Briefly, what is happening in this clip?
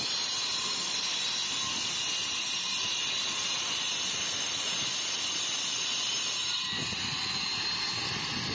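Handheld angle grinder cutting through a precast concrete kerb stone.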